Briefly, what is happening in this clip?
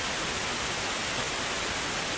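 TV static: a steady, unbroken hiss of white noise, heaviest in the treble.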